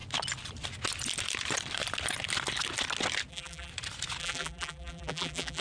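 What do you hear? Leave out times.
A laptop battery pack's cracked plastic casing being pried and pulled apart by hand to free the 18650 cells inside: a busy run of sharp plastic snaps, clicks and crackles.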